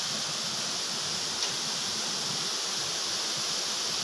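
Waterfall pouring into a rock pool: a steady, even rush of falling water, with one short click about one and a half seconds in.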